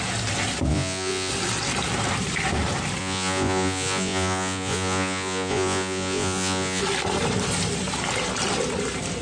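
Kitchen tap running into a plastic bowl of dried hibiscus leaves in a stainless steel sink, with a hand swishing the leaves through the water to rinse them. A sharp knock sounds about half a second in.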